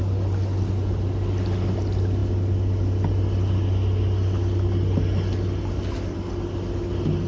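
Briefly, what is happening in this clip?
Boat engine running at a steady speed, a constant low drone.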